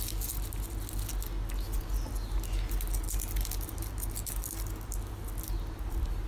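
Fingers peeling the dry, papery skins off old, shrivelled garlic cloves: light, irregular crackling and rustling, over a steady low hum.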